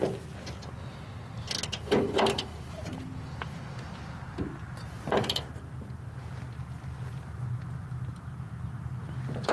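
Hand tools working the top 17 mm bolt of a Subaru Sambar's rear shock absorber: a few sharp metallic clicks and knocks of wrench and socket on the bolt, a cluster about one and a half seconds in, one midway and one near the end.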